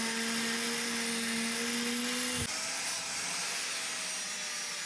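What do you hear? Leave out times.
Electric angle grinder running steadily with a wire cup brush scrubbing rust off a steel chisel.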